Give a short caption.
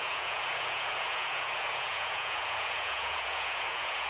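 AV-8B Harrier's Rolls-Royce Pegasus turbofan running loud and steady as the jet hovers and sets down vertically.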